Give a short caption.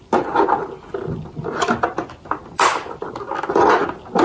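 Light plastic clicks, taps and scraping as control knobs are pulled and prised off the plastic front panel of a Hitachi TRK-8300E boombox.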